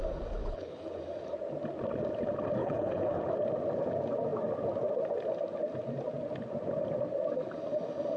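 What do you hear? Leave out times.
Steady underwater ambience of moving water, a muffled noise with no distinct events.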